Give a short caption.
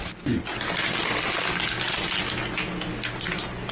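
Packaging being handled as a new diesel fuel injector is unpacked: a cardboard box is opened and a clear plastic bag crinkles.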